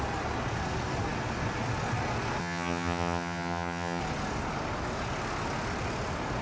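Steady road traffic noise from cars and buses on a wide multi-lane street, with no single vehicle standing out.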